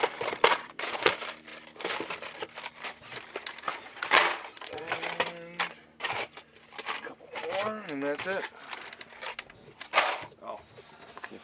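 Packaged trolling spoons being handled: plastic packs crinkling and clacking in a quick run of sharp clicks and rustles, with a short bit of voice about seven and a half seconds in.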